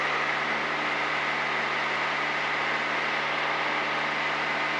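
Steady drone of a Piper PA-28's piston engine and propeller in level flight, unchanging in pitch.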